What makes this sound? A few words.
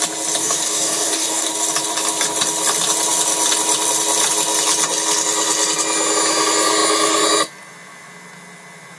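model train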